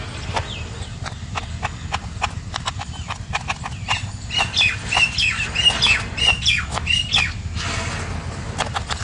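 Kitchen knife chopping an apple on a plastic cutting board: quick, irregular taps. From about four to seven seconds in, a bird chirps repeatedly over the chopping, louder than the taps.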